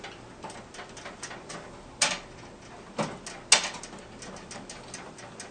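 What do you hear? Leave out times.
Irregular light clicks, taps and rustles of hands working flexible water-cooling tubing through a computer case, a few knocks louder than the rest, with cloth brushing close by.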